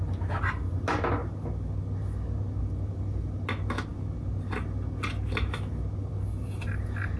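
Hard plastic parts of a PVC figure clicking and scraping as a clear splash piece is handled and fitted against the figure's base, in short scattered strokes with the loudest scrape about half a second in. A steady low hum runs underneath.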